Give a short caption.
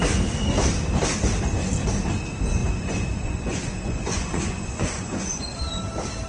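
Subway train pulling into an elevated station: steady rumble and fast clatter of wheels over the rail joints, with high wheel squeal in stretches as it takes the curve.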